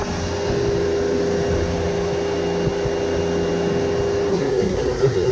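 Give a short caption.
Upright vacuum cleaner motor running steadily with a constant whine.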